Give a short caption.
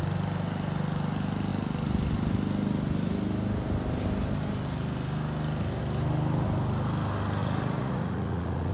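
Box truck's engine idling steadily.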